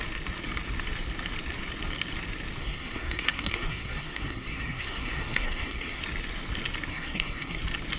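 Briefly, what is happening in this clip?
Mountain bike rolling fast over a dirt and gravel track: tyre noise and wind buffeting the microphone.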